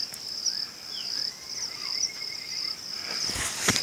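Crickets chirping steadily, a high-pitched pulsing trill, with a few sharp knocks near the end.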